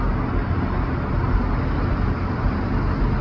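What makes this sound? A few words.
ambient noise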